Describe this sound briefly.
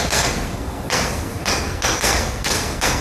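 Chalk writing on a chalkboard.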